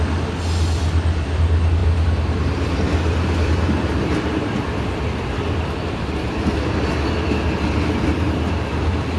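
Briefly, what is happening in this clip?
Passenger train pulling away behind two diesel locomotives: a steady low engine drone with the rumble and clatter of the coaches' wheels over rail joints and points, and a little wheel squeal.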